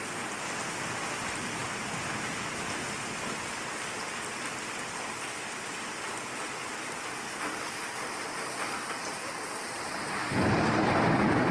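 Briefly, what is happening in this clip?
Thunderstorm: rain falling steadily.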